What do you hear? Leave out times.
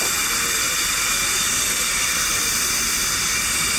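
Steady hiss of a dental chair's suction running without a break while braces are bonded to the teeth.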